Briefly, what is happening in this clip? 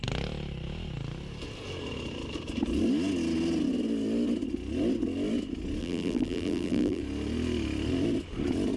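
Two-stroke 2017 KTM 300 EXC enduro motorcycle heard from the rider's seat, its engine revving up and down continuously as it rides over rough trail, with occasional clatter.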